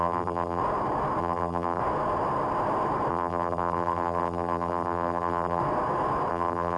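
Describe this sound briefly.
Steady vehicle engine and road noise, unchanging throughout, with a constant high hum over it.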